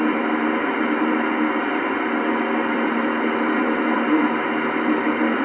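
Grundig CBH 2000 CB radio receiving on channel 46, its speaker giving a steady, thin-sounding hiss of static with faint steady hum tones through it.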